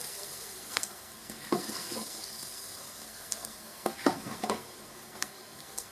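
Boiled potato dumplings being scooped from a pot of hot water with a plastic slotted spoon and tipped into a bowl of cold water: scattered light knocks of the spoon on the pot and small splashes, over a faint steady hiss.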